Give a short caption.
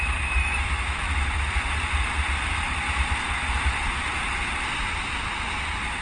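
Wind rushing over a helmet-mounted GoPro camera on a road cyclist riding at speed.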